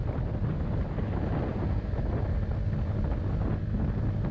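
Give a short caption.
Honda scooter's engine running steadily at cruising speed, with wind buffeting the microphone.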